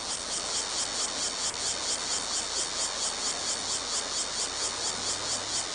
Cicadas sound, Traffic Sound, Agricultural irrigation waterway, Lawn mower
Zoom H2n MS+ XY
Taitung County, Taiwan, 7 September 2014, ~10:00